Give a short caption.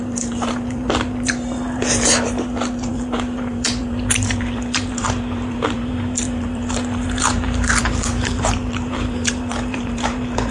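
Close-miked chewing of tam sua, a pounded salad mixed with rice noodles, eaten by hand: wet mouth sounds with many short, sharp crunching clicks.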